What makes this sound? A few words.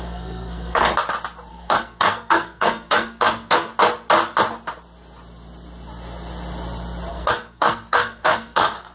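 baking pan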